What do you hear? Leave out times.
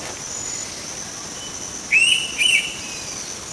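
Indian pitta giving its two-note whistled call.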